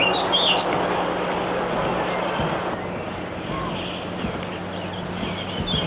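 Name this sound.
bird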